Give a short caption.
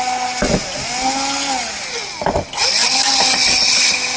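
Cordless drill-driver backing out the screws of a laptop's plastic bottom cover in about eight short runs, its motor whirring up in pitch as each run starts and winding down as it stops.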